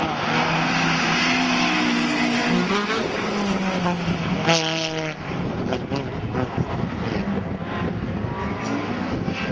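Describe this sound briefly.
MG ZR rally car's Honda B16 1.6-litre VTEC four-cylinder revving hard at full throttle, its pitch climbing and dropping with gear changes and lifts.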